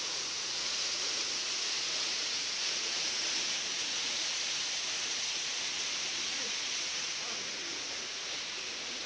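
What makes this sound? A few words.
waterfall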